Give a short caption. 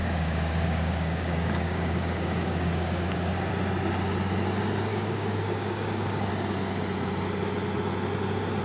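Crawler bulldozer's diesel engine running steadily as the machine pushes and grades dirt, its pitch shifting up and down several times as the load changes.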